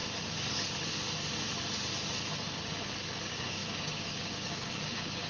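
Small wood lathe running steadily while sandpaper is held against the spinning wooden cigarette holder: a dense, even hiss with a low motor hum under it.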